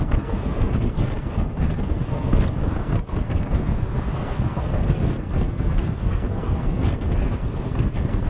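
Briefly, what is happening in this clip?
Wind buffeting the microphone at the open window of a moving Indian Railways train, with the train's steady running noise underneath.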